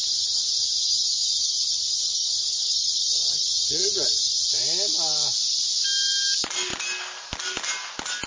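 Loud steady insect chorus, with a few squealing calls midway. About six and a half seconds in comes a rapid string of sharp .22 pistol shots and steel targets clanging, and one plate is left ringing near the end.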